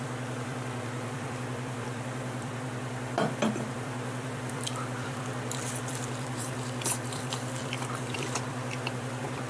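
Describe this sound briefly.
A close-miked bite into a pepperoni pizza slice.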